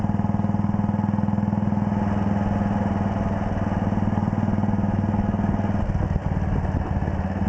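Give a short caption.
1939 Red Panther Model 40's single-cylinder engine running steadily under way.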